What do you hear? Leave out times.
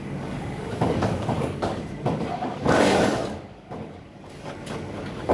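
Fully automatic hydraulic fly ash brick and block making machine working through a moulding cycle, with irregular clanks and knocks as the pallet and mould move.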